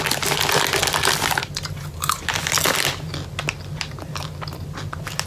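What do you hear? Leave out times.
Someone chewing Smartfood white cheddar popcorn close to the microphone.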